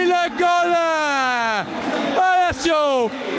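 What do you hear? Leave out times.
A male commentator's drawn-out goal cry.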